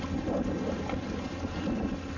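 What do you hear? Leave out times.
Motor launch's engine running steadily at cruising speed, a constant low drone.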